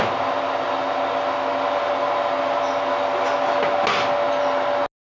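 Steady electric hum from the preheated range oven, with a light knock just after the start and a sharp, loud knock about four seconds in as the hot ceramic crumble dish is handled at the oven; the sound cuts off suddenly about five seconds in.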